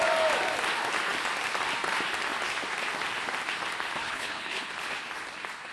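A large audience applauding, with a shout rising over the clapping at the very start; the applause slowly dies away toward the end.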